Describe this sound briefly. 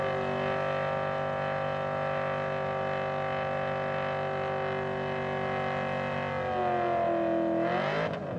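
Car engine held at high revs through a burnout, with the rear tyres spinning.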